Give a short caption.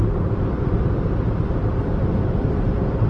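Steady low rumble of a car being driven, engine and tyre noise heard from inside the cabin.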